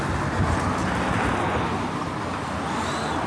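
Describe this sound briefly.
Town street ambience with a motor vehicle passing.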